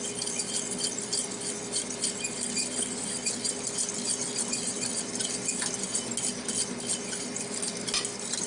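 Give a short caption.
A fork beating a vinaigrette in a stainless steel bowl: a rapid, steady run of metal-on-metal scraping and clinking as oil is whisked into the truffle juice and Dijon mustard to emulsify it.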